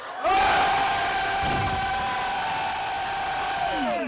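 A group of voices shouting one long, held cheer in unison. It starts about half a second in, holds a steady pitch, and falls away in pitch at the end.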